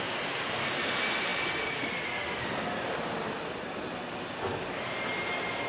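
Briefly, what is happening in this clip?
Steam mill engine's giant rope-grooved flywheel turning.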